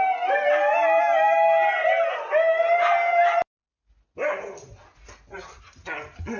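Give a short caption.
Siberian huskies howling together.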